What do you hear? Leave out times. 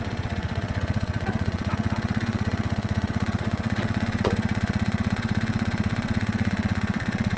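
Bashan 250 quad's engine running.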